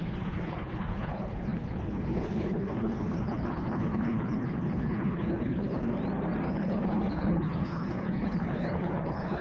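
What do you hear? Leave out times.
Loud jet noise from an F-15 fighter's twin turbofan engines as it flies a display pass overhead.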